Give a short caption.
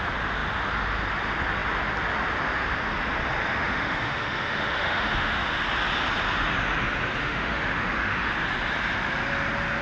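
Steady street traffic noise: cars driving over a slushy, snow-covered road with a constant tyre hiss.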